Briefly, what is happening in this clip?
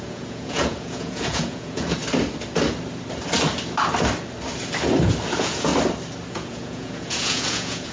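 Containers and packages knocking and rustling as they are moved around inside an open refrigerator.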